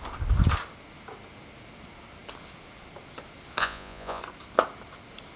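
Steady background hiss of room tone, with a low thump a little under half a second in and two small clicks later on.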